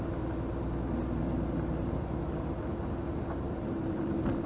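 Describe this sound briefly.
Semi-truck diesel engine droning steadily under load, with road and wind noise, heard inside the cab.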